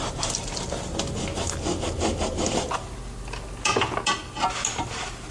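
Gloved hand wiping a car's steel subframe with a rag: faint rubbing and scratching, with a few sharp clicks about three and a half to four and a half seconds in.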